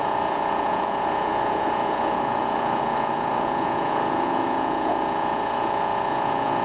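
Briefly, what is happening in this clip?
A steady mechanical drone, like a running pump or motor, with a strong even hum.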